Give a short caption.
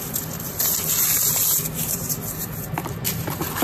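Hands pressing, rubbing and crumbling a bowl of fine dusty powder and crumbly chunks: soft crunches and crackles.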